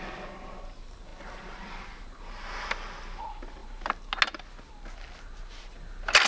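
Pump-action shotgun being handled one-handed: soft rustling, a few sharp metallic clicks about four seconds in, and a louder double clack near the end.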